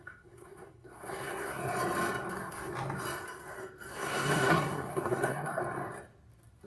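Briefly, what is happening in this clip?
Rubbing and scraping as a tile saw's sliding table is nudged on its loosened rails and a square is pressed against the table and blade.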